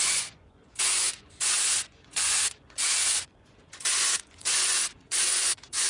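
Ratchet wrench working a bolt out of the engine block in nine short bursts of clicking, each under half a second.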